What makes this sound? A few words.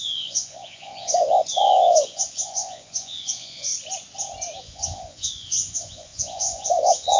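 dove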